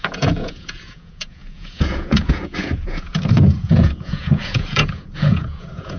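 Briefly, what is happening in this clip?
Knocks, clunks and light rattles of fishing rods and gear being loaded through a car's open rear door.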